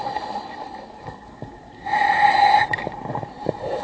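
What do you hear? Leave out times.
Scuba diver breathing through a regulator underwater.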